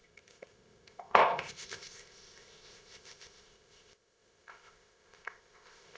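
A small pump spray bottle spritzing once onto a palm: a sudden hiss about a second in that trails off. Faint hand rubbing follows, and a light tick comes near the end.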